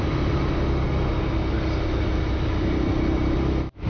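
Motorcycle engine running steadily at cruising speed, with a constant rush of wind noise over it. The sound cuts out for a split second near the end, at a splice in the footage, then carries on.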